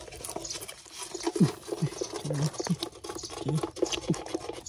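Bare hands digging and scraping into cracked, drying mud, with many small crunches, scratches and wet pats as clods break apart. A few short, low voice sounds fall in pitch in the middle stretch.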